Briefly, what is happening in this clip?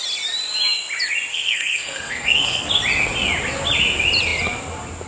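Birds chirping and calling in many short, quick phrases that slide up and down in pitch, over a steady high whine.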